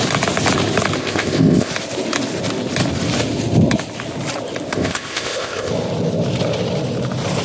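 Footsteps swishing through long grass in rubber boots, with a few heavier thuds, while a thin plastic bag crinkles and crackles in the hand.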